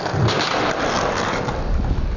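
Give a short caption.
Skateboard wheels rolling on a smooth floor, with sharp clacks and knocks of the board.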